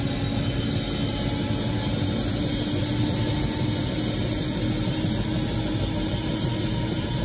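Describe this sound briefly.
Turbine helicopter engine and rotor running up, heard from inside the cockpit.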